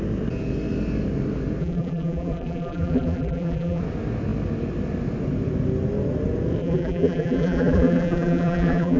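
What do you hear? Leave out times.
A Honda CBR250RR and the motorcycles around it pull away and accelerate, over steady road and wind noise.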